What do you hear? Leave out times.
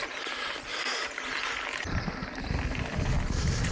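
Wind buffeting the microphone in gusts over the rumble and scattered clicks and rattles of a mountain bike rolling on a dirt road.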